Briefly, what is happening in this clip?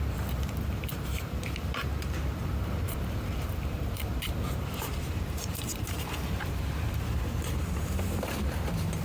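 Dry, dead succulent leaves being plucked off by hand: scattered crisp crackles and small snaps at irregular intervals, over a steady low hum.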